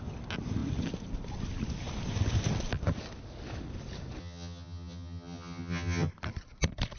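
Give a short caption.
Water splashing and sloshing as a hooked trout is landed at the bank, with dry reeds rustling.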